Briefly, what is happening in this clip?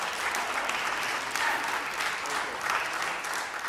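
Audience applauding steadily.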